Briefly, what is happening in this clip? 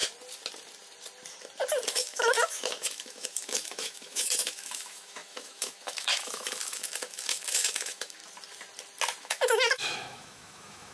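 Paper towel dampened with acetone being rubbed and wiped over a steel solder-paste stencil, the paper crinkling, in irregular bursts of rustling and scraping with short pauses between.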